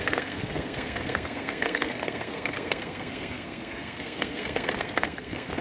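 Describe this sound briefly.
Electric mountain bike ridden down a dirt trail: tyres running over dirt and pine needles, with the bike rattling and knocking over bumps.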